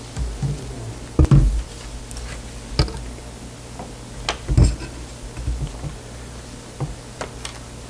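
A handful of scattered small clicks and knocks, the strongest two about a second and a half and four and a half seconds in, over a faint steady low hum of room tone.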